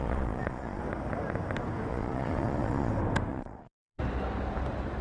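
Steady outdoor town ambience with traffic noise and scattered light clicks; the sound breaks off for a moment about three and a half seconds in.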